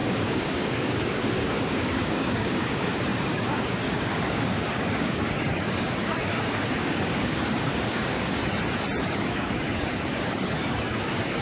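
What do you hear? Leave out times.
Flash-flood torrent of muddy water rushing past, a loud, steady, unbroken noise of churning water.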